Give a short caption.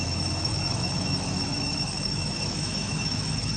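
Steady high-pitched insect drone holding one pitch, over a low rumble.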